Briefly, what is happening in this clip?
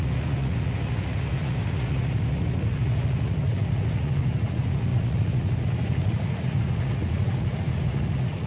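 Heavy truck engine running steadily at highway speed, heard from inside the cab as a loud, constant low drone, with an even hiss of rain and tyres on the wet road over it.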